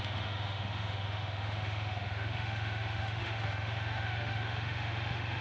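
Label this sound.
motorcycle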